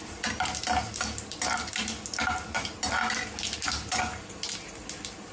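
A slotted metal spatula scrapes and clinks against a metal pan, stirring cashews, curry leaves and dried red chillies that sizzle as they fry in hot oil for a tempering. The stirring strokes come about twice a second and stop about four seconds in, leaving the quieter sizzle and a few taps.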